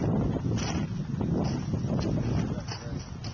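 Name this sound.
wind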